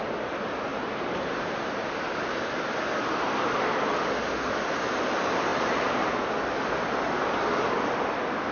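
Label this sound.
traffic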